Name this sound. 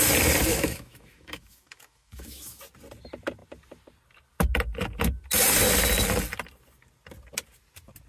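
power driver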